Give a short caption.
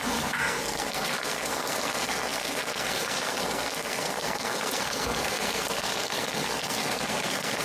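Beef and vegetable stew simmering in a stone-coated wok, with a steady bubbling and sizzling, while a wooden spatula stirs it. A few sharp knocks of the spatula against the pan.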